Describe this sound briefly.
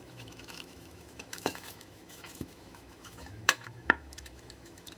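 Metal butter knife stirring thick slime in a glass bowl: irregular clinks and scrapes of the blade against the glass.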